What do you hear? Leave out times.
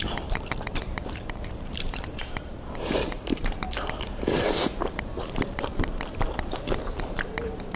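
Close-up mouth sounds of a person chewing saucy wide noodles, with many wet clicks and smacks.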